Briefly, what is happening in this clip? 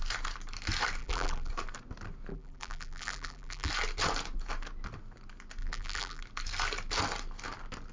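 Foil trading-card pack wrappers being torn open and crinkled by hand, in many short, irregular rustling bursts.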